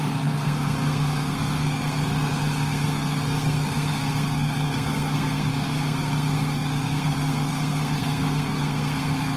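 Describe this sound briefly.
New Holland CX8080 combine harvester running steadily while cutting spring barley: a constant engine and machinery drone with several steady tones over it.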